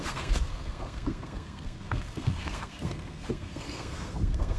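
Wind buffeting the microphone over choppy water lapping at a bass boat's hull, with scattered light knocks.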